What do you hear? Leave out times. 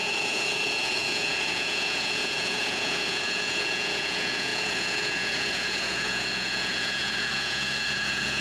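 F-15J Eagle jet engines running on the ground during engine start: a loud, steady high-pitched whine made of several tones.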